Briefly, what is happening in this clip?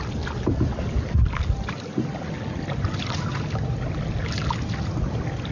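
A single wooden paddle dipping and pulling through river water beside a small paddled boat, with splashes and drips at each stroke, over wind rumble on the microphone.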